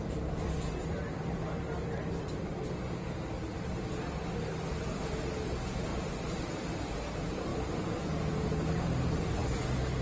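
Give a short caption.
Inside a 2015 Nova Bus LFS city bus under way: steady engine and road rumble throughout.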